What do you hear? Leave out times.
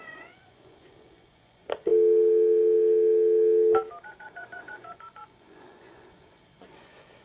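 Corded desk telephone on speakerphone: a click.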